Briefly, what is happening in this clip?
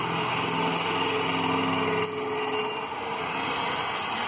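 Vibratory pile hammer hung from a crawler crane, running on a steel pile with a steady, loud, buzzing drone.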